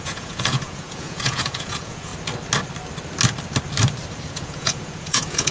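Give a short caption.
Scattered light clicks and taps of a small screwdriver working at an angle grinder's carbon brush holder.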